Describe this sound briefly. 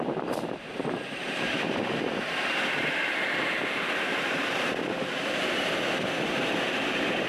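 ICE-T electric tilting train rolling slowly past: a steady rush of wheels and running gear on the rails, with a faint steady whine from its traction equipment.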